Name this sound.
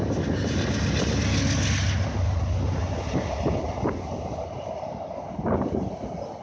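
passenger train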